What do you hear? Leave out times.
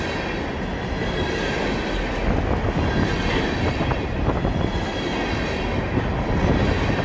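Vermont Railway freight train's tank cars and covered hopper cars rolling past close by: a steady rumble of steel wheels on rail, with occasional clacks and a faint high-pitched squeal from the wheels running through it.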